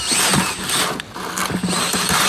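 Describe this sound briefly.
DeWalt cordless drill with a paddle mixer running steadily, churning parge mix in a plastic bucket, with irregular low knocks underneath.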